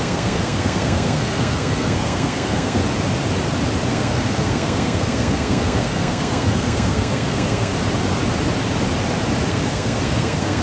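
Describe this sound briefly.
Waterfall: a steady, even rush of falling and splashing water.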